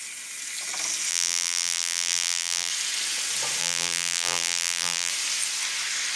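Raw ground pork, ground beef and chopped onion sizzling as handfuls are dropped into a hot, oiled cast iron skillet. The sizzle swells about a second in and then holds steady.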